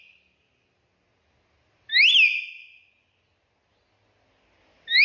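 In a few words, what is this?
lory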